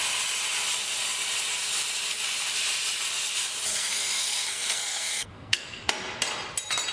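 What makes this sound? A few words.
welder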